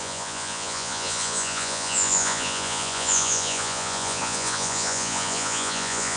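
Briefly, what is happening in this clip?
Woodland ambience: small songbirds giving short, high chirps again and again, over a steady background hiss and low hum.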